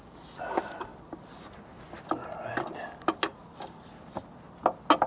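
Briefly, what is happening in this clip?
Scattered light metal clicks and knocks, with rustling between, as the timing gear cover of a Volvo D13 diesel engine is handled and fitted against the engine's front.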